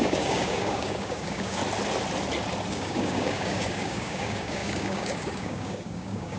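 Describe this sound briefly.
Small waves lapping against breakwater rocks, with wind on the microphone and a steady low hum underneath.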